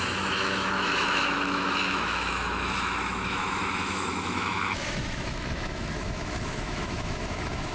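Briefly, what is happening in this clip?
Goodyear blimp Wingfoot One's (a Zeppelin NT) propeller engines running steadily as the airship lifts off and climbs away, with a slow downward sweep in the pitch of the noise.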